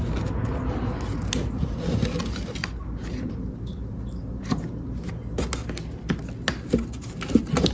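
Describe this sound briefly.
Honda K-series VTEC rocker arms and their metal locking pins being handled and pulled apart.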